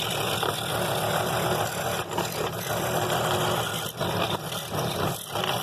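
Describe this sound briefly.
Scroll saw running steadily, its reciprocating blade cutting through a wooden board along a pattern line.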